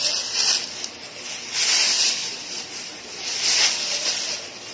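Thin plastic bag crinkling and rustling in several bursts as plush toys are stuffed into it.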